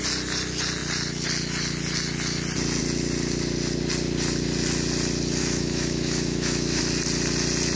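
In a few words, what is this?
water cannon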